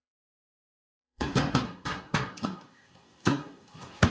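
Knocking on a door: a quick, uneven run of about seven knocks, then one more knock near the end after a short pause.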